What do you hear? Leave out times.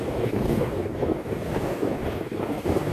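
Wind buffeting the microphone over the rush and slap of water along the hull of a sailboat under sail, a steady gusting noise with no engine running.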